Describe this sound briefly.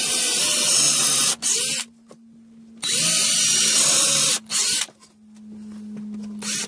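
Drill boring and countersinking holes into pine timber at a frame corner.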